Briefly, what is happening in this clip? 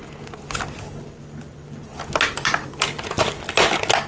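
Fingers picking and pulling at the clear plastic blister on a Play-Doh Wheels toy box. Faint light ticks come first.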